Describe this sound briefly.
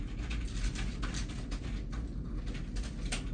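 Irregular light clicks and taps, at times in quick runs, over a steady low hum.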